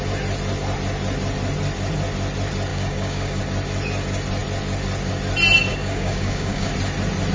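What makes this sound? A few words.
machine hum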